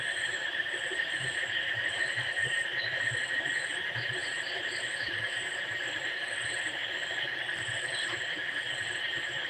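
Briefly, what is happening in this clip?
Insects chirring steadily in a night chorus, with rapid, repeating chirp trills above the steady drone.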